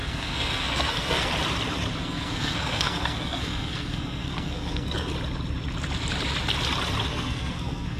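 Steady low drone of a large tanker ship's engines as it passes, over a wash of water lapping against the rocky bank.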